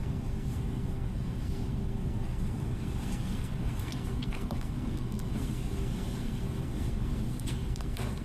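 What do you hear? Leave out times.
Steady low rumble with a hum, and scattered small clicks over it.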